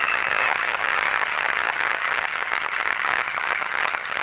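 Crowd applauding steadily, many hands clapping at once.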